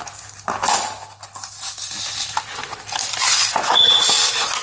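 Cardboard-and-plastic toy packaging pulled and torn at by hand, crinkling and crackling with sharp snaps. It grows busier and louder in the last couple of seconds.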